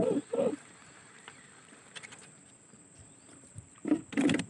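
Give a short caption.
Knocks and thumps on a wooden boat's plank deck.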